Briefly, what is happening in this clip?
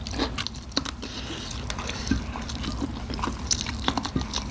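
Close-miked eating: crisp crunching and chewing as raw vegetables are bitten, with soft clicks of fingers working rice on the plates, over a steady low hum.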